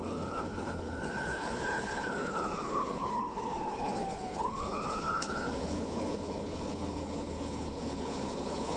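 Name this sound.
siren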